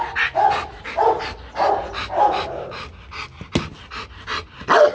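A Rottweiler panting hard, in a run of short voiced huffs about every half second to second, the loudest one near the end. A sharp click sounds a little before four seconds in.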